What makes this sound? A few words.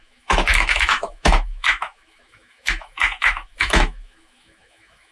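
keyboard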